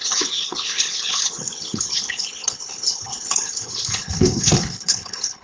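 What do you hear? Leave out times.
Tempura-battered chicken balls deep-frying in hot oil in a pan: a faint, steady crackling sizzle with scattered small pops.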